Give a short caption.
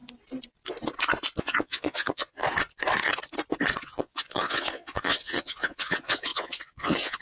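Close-up eating sounds: a wooden stick scraping and clicking against the inside of a cut bone while marrow is dug out, mixed with wet chewing and mouth smacks.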